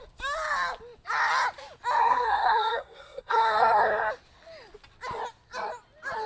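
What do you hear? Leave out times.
A child's voice yelling and screaming in a string of short, high-pitched cries.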